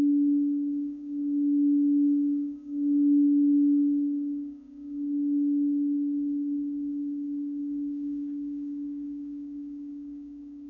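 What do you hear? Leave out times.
Singing bowls ringing. A low tone wavers in slow pulses and fades away.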